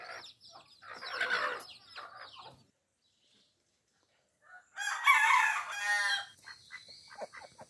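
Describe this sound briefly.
Chickens clucking in short repeated calls.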